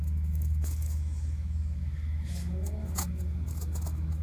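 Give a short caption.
A steady low machine hum, with a few scattered clicks and brief rustles over it.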